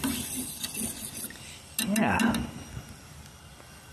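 Metal spoon stirring hot chocolate in a small stainless steel saucepan, faint at first, then a few sharp metal clinks about two seconds in before the stirring stops.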